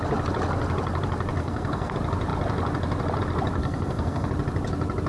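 Steady low engine rumble with a fine, even pulsing, and one faint click about two seconds in.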